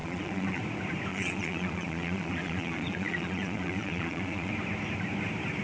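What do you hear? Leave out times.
A large flock of broiler chickens in a poultry house, thousands of birds cheeping and clucking at once in a dense, steady chatter.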